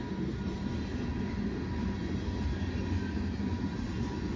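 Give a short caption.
Freight train of tank cars and covered hopper cars rolling past at speed: a steady rumble of steel wheels on the rails, with a thin steady high tone over it.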